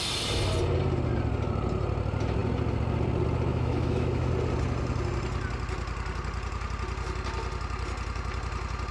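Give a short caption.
Wood-Mizer LT40 band sawmill sawing a board from a cherry log: the engine runs steadily under load while the band blade hisses through the wood.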